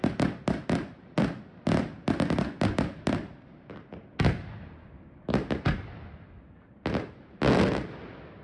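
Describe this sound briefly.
Aerial firework shells bursting.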